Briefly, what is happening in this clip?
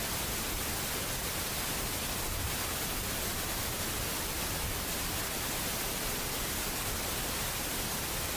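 Steady hiss of an open recording microphone's self-noise, strongest in the treble and unchanging throughout; nothing else is heard.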